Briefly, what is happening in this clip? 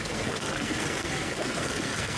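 Floodwater trickling and running steadily at a flooded basement window.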